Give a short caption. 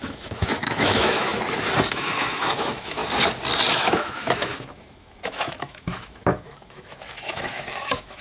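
Clear plastic bag crinkling and rustling around a boxed hard drive as it is handled and unpacked, with cardboard packaging scraping and light knocks.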